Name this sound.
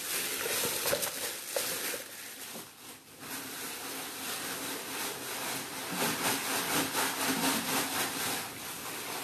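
plastic bag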